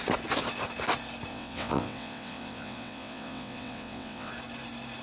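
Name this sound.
knocks and hum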